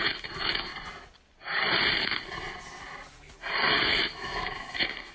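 The spine of a Bahco Laplander folding saw, freshly filed to a sharp 90-degree edge, is scraped hard down a ferrocerium rod to strike sparks. Four harsh rasping strokes come about two seconds apart, each starting loud and trailing off, the last beginning near the end.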